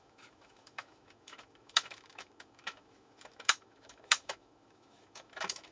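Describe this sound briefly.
Hard plastic toy parts clicking and clacking in irregular clusters as a large Unicron transforming action figure is handled.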